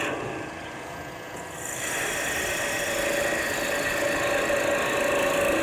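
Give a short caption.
A gouge cutting a spinning maple spindle on a wood lathe: a steady scraping hiss with a faint ringing tone.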